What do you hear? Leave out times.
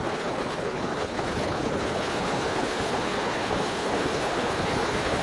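Airflow and propeller noise of a Bixler 2 RC foam plane in flight, heard through its onboard keychain camera's microphone.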